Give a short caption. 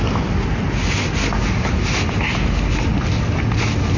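Feet shifting in Nike Air More Uptempo sneakers stuffed with mashed banana, standing on plastic bags: faint, scattered squelches and plastic crinkles over a steady low background rumble.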